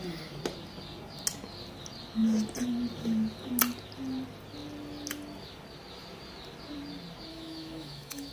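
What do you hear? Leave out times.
A person eating juicy passion fruit pulp.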